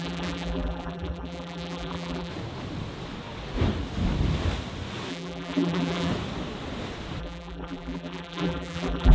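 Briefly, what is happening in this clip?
Ocean waves crashing and surging against a rocky shore, with wind buffeting the microphone. Several surges come through.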